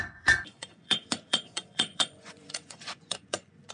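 Hammer striking sheet steel to shape it into a curved cheek piece: two heavy blows, then a quick run of lighter ringing strikes, about four or five a second, fading to soft taps, with three more quick blows near the end.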